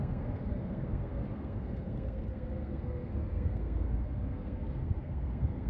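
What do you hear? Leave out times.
Steady city traffic rumble with wind on the microphone.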